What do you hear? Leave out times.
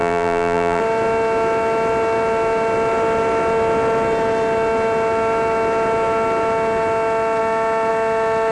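Scratchbuilt R/C airplane's motor and propeller, picked up by the onboard camera.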